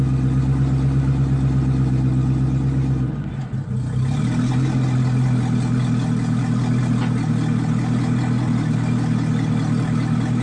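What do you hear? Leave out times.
Volvo Penta stern-drive boat engine running out of the water, with its exhaust open to the air.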